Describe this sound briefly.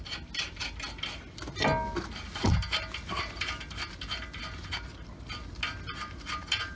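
New brake rotor being handled and seated over the wheel studs onto the hub: scraping and small metallic clicks.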